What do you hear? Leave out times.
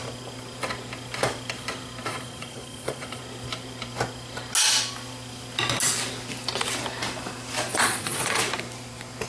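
Screwdriver work on the metal chassis of a DAT tape transport: irregular small metallic clicks and clinks as screws are driven and parts handled, with a few louder clatters. A faint steady low hum runs underneath.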